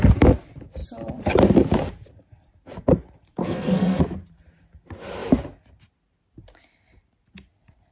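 Close handling noise from wiping a wooden crib with a towel: cloth rubbing and a few knocks against the crib near the microphone, with bits of a woman's voice in between. It falls away over the last couple of seconds.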